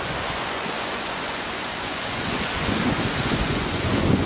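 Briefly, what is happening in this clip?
Small ocean waves washing up over a flat sandy beach.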